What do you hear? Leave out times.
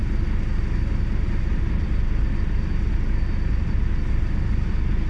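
Steady low rumble of a Scania OmniCity CN280UB city bus under way, its rear-mounted Scania DC9 9.3-litre five-cylinder diesel and road noise heard from inside the passenger cabin. A faint steady high whine sits above it.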